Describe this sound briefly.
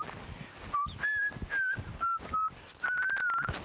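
A person whistling a tune: short phrases of clear held notes that step up and down. Clicks and knocks run underneath throughout.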